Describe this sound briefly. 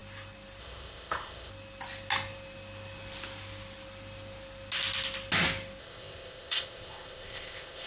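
Scattered clicks and taps of small spice jars and shaker lids being handled while dried spices are added to chicken.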